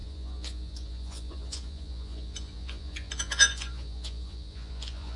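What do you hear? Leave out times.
A metal spoon clinking against a glass dipping bowl in scattered light clicks.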